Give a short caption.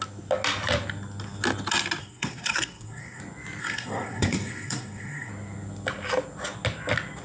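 Scattered sharp clicks and taps of hard plastic as a toy car's remote control transmitter is handled on a tabletop.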